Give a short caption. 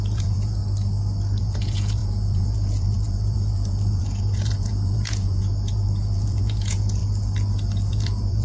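Baby monkey biting and chewing a cicada.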